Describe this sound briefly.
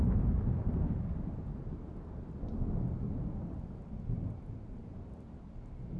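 Thunderstorm: thunder rumbling over steady rain.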